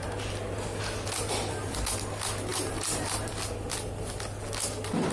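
Plastic clicks and clacks of a Megaminx puzzle's faces being turned by hand, sharp and irregular, a few a second.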